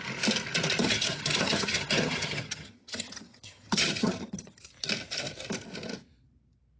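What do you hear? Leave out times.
Toy washing machine running with three plastic toy dump trucks in its drum: the trucks clatter and rattle against the drum over the whir of the small motor.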